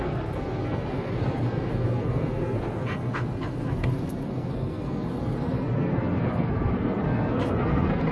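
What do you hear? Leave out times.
The steady rush of a drive-thru car wash's water spray and brushes on the car, heard from inside the cabin, with an Australian cattle dog (blue heeler) barking at it now and then.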